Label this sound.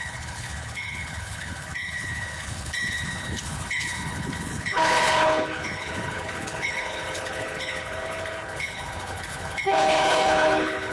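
train horn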